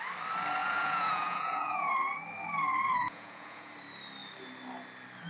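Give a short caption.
Corded electric drill with a flat spade bit boring into the edge of a wooden door: the motor whine sweeps up as it spins up and its pitch wavers under load.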